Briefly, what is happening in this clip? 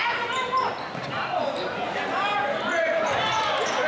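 Basketball game in a gym: a ball bouncing on the hardwood court amid many overlapping shouts and calls from players and spectators, echoing in the large hall.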